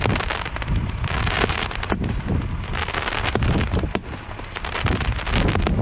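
Aerial fireworks going off: a scattering of sharp bangs with crackling between them, over wind rumbling on the microphone.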